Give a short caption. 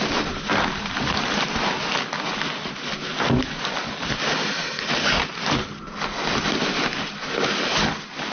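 Rustling and crinkling of hammock fabric as it is pulled out of its stuff sack and unfolded by hand.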